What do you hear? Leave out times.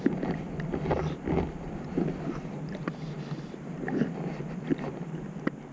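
Underwater sound picked up by a camera in its housing as a diver fins along: a muffled rush of water with many irregular clicks and knocks.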